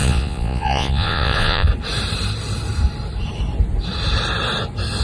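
A sleeping dog breathing heavily in long, slow breaths, with one short low knock just under two seconds in.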